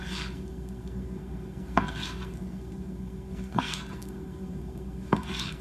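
Kitchen knife slicing deer heart into thin strips on a plastic cutting board: three strokes about two seconds apart, each a sharp tap of the blade on the board followed by a short swish. A faint steady hum runs underneath.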